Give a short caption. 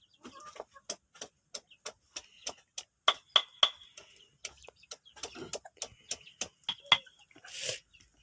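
Round stone pestle striking and crushing spices on a flat stone grinding slab.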